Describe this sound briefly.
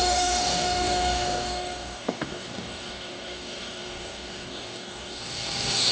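Woodworking power tools.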